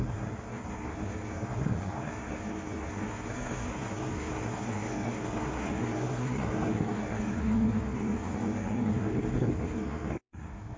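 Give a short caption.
Traffic on a flooded street: vehicles driving through standing water with a steady hiss, and wind buffeting the microphone in a few thumps.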